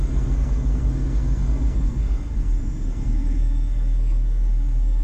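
Twin Austro AE300 turbo-diesel engines of a Diamond DA42 running on the ground, a steady low drone heard inside the cockpit. The engine note shifts about halfway through.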